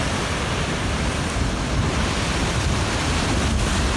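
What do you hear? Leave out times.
Rough sea surf breaking and washing over shoreline rocks, a steady rushing hiss, with gusts of wind buffeting the microphone.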